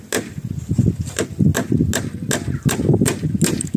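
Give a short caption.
Hammer driving a nail into a wooden rail.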